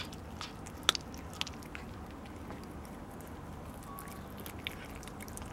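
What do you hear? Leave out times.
A cat chewing and biting on a piece of food, with short sharp crunching clicks in two spells.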